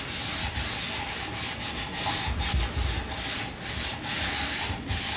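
Paper towel wiping mineral oil into the face of an end grain wooden cutting board: a quick run of back-and-forth rubbing strokes, each a short soft hiss, about two a second.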